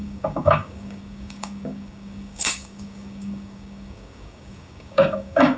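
A sharp snip about two and a half seconds in, like scissors cutting a plastic piping bag, then soft squelches and crackles from about five seconds in as thick slime is squeezed out of the piping bag onto slime in a bowl.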